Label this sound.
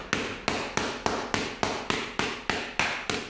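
hammer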